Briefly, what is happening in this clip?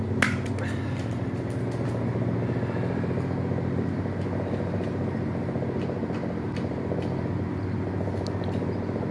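Steady low drone of an idling engine, with several even tones held throughout.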